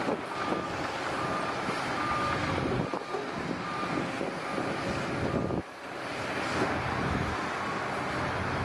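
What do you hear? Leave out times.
Shantui DH17C2 crawler bulldozer engine running under load as it pushes dirt, with clanking from its steel tracks.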